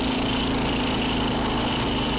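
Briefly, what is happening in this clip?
SnowDog tracked snow machine's small engine running steadily as it tows a sled, with scraping and crunching of the sled through snow.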